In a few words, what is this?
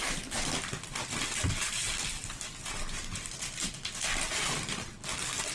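card pack wrapper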